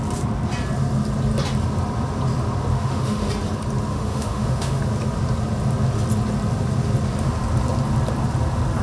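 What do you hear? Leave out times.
Kitchen sounds at a Korean street-food stall: a steady watery hiss over a low hum, with frequent short clinks of metal utensils.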